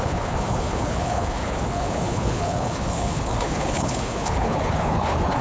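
Steady wind rumble on the microphone, with a cyclocross bike passing close about three and a half seconds in: a brief rush of tyres and a few sharp clicks.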